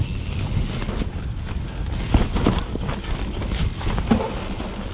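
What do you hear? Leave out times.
A mountain bike riding a dirt trail, heard through an action camera: wind rushing over the microphone, and tyres rumbling over the ground. Scattered knocks and rattles come from the bumps.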